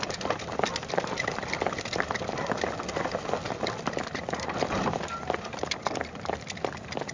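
Footsteps of a group of people running together on hard ground: many quick, overlapping steps.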